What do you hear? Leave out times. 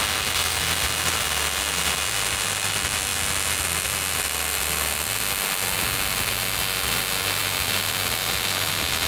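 Robotic MIG welding arc from a Miller XMT350 inverter welder on 1.2 mm solid wire with 80/20 mixed shielding gas at about 180–200 A and 18 V, giving a steady, even crackle throughout the bead. The current is reported as holding steady at 190–200 A, the sign of a stable arc.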